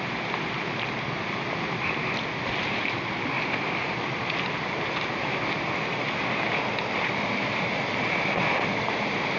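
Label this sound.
stream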